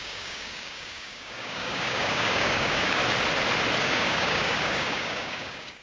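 Rushing whitewater of a mountain stream cascading over rocks: a steady rush that swells louder about one and a half seconds in and drops away sharply near the end.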